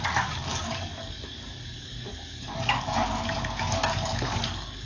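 Kitchen tap running into a stainless-steel sink, the stream splashing unevenly as hands and a small monkey's paws are rinsed under it.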